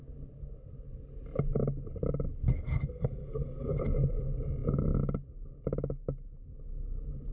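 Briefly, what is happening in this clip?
Wind rushing over the microphone in flight, with the Ozone Enzo 2 paraglider's canopy fabric flapping and crackling during a full stall.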